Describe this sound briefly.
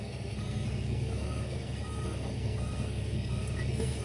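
Kenworth T800 diesel truck engine running steadily while its hydraulic tilt bed raises to drop a lumber load.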